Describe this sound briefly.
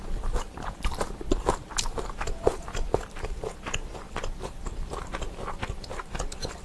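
Close-miked chewing of crunchy kimchi: a long run of crisp crunches and wet mouth sounds.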